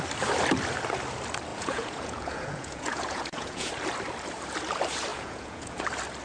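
Fast river water rushing and splashing around a kayak in rough current just below a small waterfall, with many short sharp splashes; the loudest comes about half a second in.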